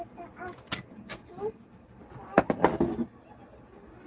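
A few sharp clicks and clacks from a graphics card board and its metal backplate being handled, the loudest cluster a little before three seconds in, with faint voices in the background.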